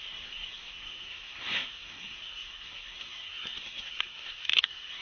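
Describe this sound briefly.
Male llama alarm calls.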